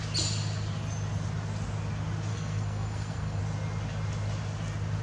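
A steady low engine-like hum runs throughout, with a short scratch or click about half a second in.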